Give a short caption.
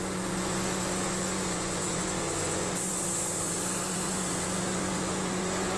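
Diesel engines of an excavator loading an articulated dump truck, running at a steady, unchanging pitch.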